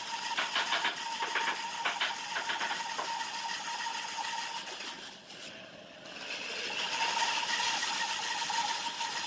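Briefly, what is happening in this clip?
Bandsaw running and cutting into a thick round log, a steady machine noise with a constant whine.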